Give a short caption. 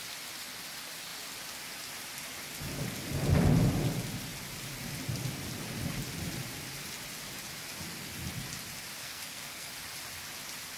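Steady rain falling throughout.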